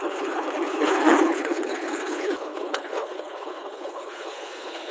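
A JCB backhoe loader's diesel engine running steadily as it digs soil with the rear bucket and lifts the load, with a louder burst about half a second in.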